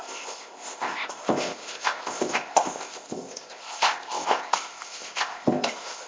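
Raw minced beef being kneaded and squeezed by a gloved hand in a stainless steel bowl: irregular squishes and slaps in short runs.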